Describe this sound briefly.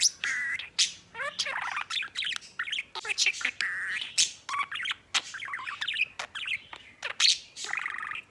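A male budgerigar chattering and warbling.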